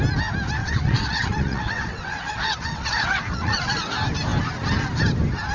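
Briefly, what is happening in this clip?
A large mixed flock of snow geese and greater white-fronted (specklebelly) geese calling overhead: a dense, unbroken chorus of many overlapping goose calls.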